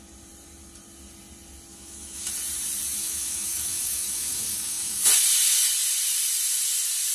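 Aluminium stovetop pressure cooker venting steam through its weight valve: a soft hiss begins about two seconds in, then jumps suddenly to a loud, steady hiss of escaping steam about four and a half seconds in. This is the cooker reaching pressure and releasing it.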